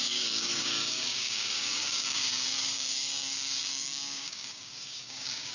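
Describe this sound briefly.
A pack of 50 cc Czechoslovak two-stroke motorcycles racing past on a dirt track, several engines running at high revs at once with overlapping, wavering pitches.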